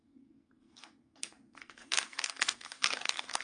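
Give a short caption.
Plastic wrapper of a Coles Stikeez toy pack being torn open and crinkled by hand.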